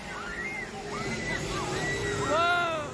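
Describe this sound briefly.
People screaming and shrieking in short, high, wordless cries.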